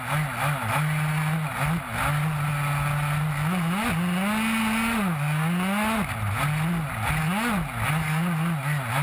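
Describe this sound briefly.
HPI Baja 5B SS 1/5-scale buggy's small two-stroke petrol engine, heard up close from a camera mounted on the car. It idles steadily.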